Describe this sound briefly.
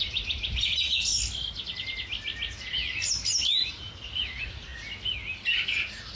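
Several songbirds singing at once: overlapping chirps, whistles and rapid trills that go on without a break.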